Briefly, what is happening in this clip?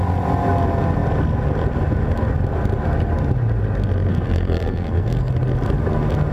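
ATV engine running under load on a dirt trail. Its pitch rises and falls several times as the throttle is opened and eased off.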